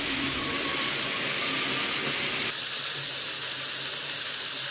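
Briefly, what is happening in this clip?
Twin-shaft shredder running and shredding aluminium kitchen foil: a steady machine sound with a steady high tone over dense noise.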